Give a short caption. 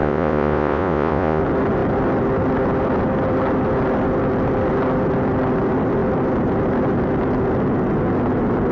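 Onboard audio of an AtomRC Swordfish twin-motor FPV plane in flight: the electric motors and propellers whine steadily over heavy wind rush.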